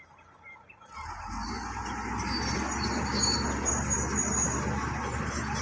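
After about a second of quiet, the low rumble of a working bulldozer's diesel engine sets in and grows louder, then holds steady, with high-pitched chirping over it.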